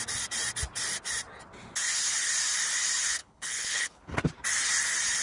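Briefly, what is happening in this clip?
Aerosol spray paint can with a trigger grip spraying paint onto a metal license plate: many short, quick bursts of hiss.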